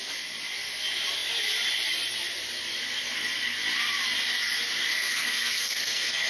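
Motorcycle riding slowly through traffic on a wet road: a steady hiss of tyres, wind and rain over the bike-mounted microphone, with a faint high engine whine.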